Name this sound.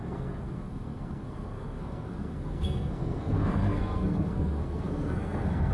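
vehicle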